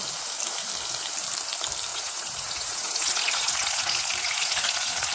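Samosas deep-frying in hot oil in a pan: a steady sizzle with fine crackling.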